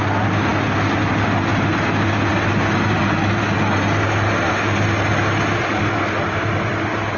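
An excavator's diesel engine running steadily, with an even low hum.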